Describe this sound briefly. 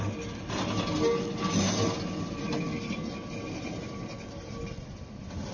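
A vintage-style Lisbon tram passing close by on street rails.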